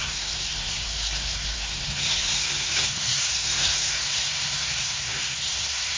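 Tomato pieces sizzling in hot oil and spice paste in a kadai as they are stirred with a steel spatula: a steady frying hiss that gets a little louder about two seconds in.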